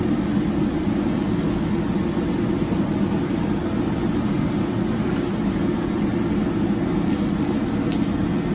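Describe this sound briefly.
Steady low rumbling noise with no break.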